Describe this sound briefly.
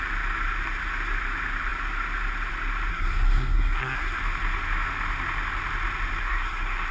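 Light single-engine aircraft's engine and propeller running steadily as heard inside the cockpit, at low power on the approach.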